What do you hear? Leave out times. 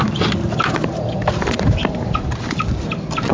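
Irregular light knocks, taps and scrapes from a wooden chicken coop and its wire mesh being handled.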